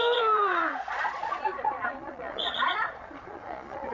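A pig splashing down into a pool at the foot of a slide, as people cry out, one long call falling in pitch, then chatter.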